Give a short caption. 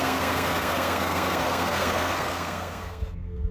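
Small waterfall and rocky beck rushing steadily.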